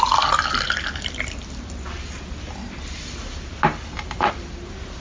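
Hot water pouring into a ceramic mug, the pitch of the splashing rising as it fills, tailing off about a second in. Then two sharp clicks about three and a half seconds in, half a second apart.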